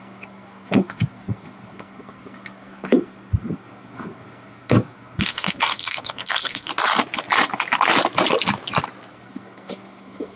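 Foil wrapper of a trading-card pack being torn open and crinkled. A few separate knocks come first, then dense crackling of the foil from about five seconds in to about nine.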